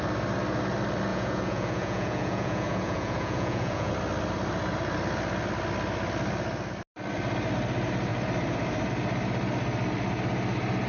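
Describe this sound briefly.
Tractor engine running steadily, heard from the driver's seat, with a low even drone.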